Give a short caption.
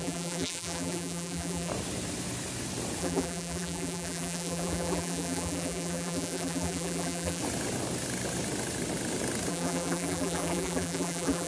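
Motorboat engine running steadily, with a constant rush of wind and water as the boat travels along the channel.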